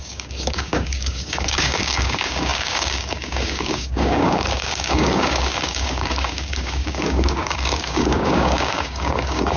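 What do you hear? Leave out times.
Gym chalk being crushed by hand: chunks crumbling and crunching between the fingers in loose chalk powder, a dense, continuous run of crackles and soft crunches.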